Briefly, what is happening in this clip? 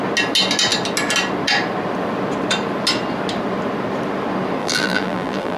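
Wrench working the bolts that hold the cast-iron motor mount plate onto an old single-phase Baldor 5 hp motor: sharp metallic clicks and clinks in short irregular clusters. A steady background hiss runs underneath.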